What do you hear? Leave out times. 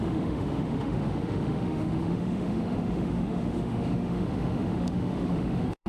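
Steady cabin noise inside an Airbus A320 on approach: engine and airflow noise heard from a window seat, with a faint low hum.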